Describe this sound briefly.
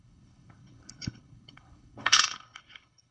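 Small metal clicks and clinks from a Master padlock and its parts being handled while its core is taken out.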